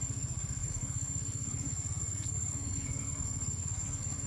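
Outdoor background noise: a steady low rumble under a constant thin high-pitched whine, with a faint click and a faint short chirp near the middle.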